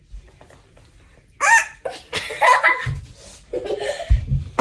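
Girls laughing and giggling in short, breathy bursts, starting about one and a half seconds in. A sharp knock comes near the end.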